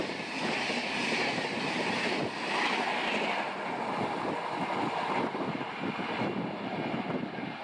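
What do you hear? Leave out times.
A WAP-7 electric locomotive and its express train run through a station at speed. The horn sounds as it nears.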